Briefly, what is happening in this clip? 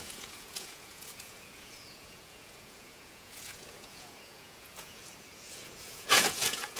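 A hoe striking into dry soil in repeated, irregular blows to dig up taro, with soil and roots scraping and crumbling.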